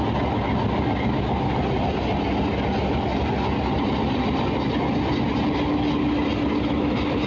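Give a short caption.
Pakistan Railways RGE-24 diesel-electric locomotive's engine running, a loud steady drone with a steady hum through it, heard up close beside the locomotive's running gear.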